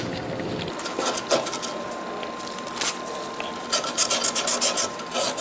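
Emery paper rubbed by hand inside the bore of a Ford power steering gearbox housing, polishing off a ring of rust that a part was getting hung up on. Faint scattered strokes at first, then quick back-and-forth rubbing from about three and a half seconds in.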